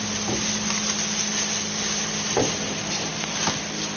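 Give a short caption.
Bedlington terrier puppies giving a few brief, faint squeaks over a steady low hum and hiss.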